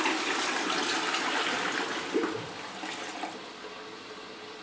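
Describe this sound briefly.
Toilet flushing from an older single-push-button cistern.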